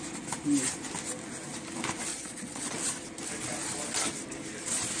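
Rustling and crinkling of white packing sheets being handled and pulled out of a top-loading washing machine's tub, in short bursts, the loudest about four seconds in.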